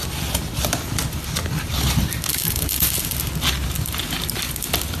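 Newly lit wood fire of dry sticks and paper crackling, with scattered sharp pops and a rustle of kindling being worked by hand. The pops cluster about two seconds in, the loudest just after.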